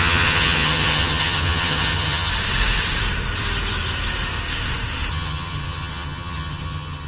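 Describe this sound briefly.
ATV engine running at road speed with wind rushing on the microphone.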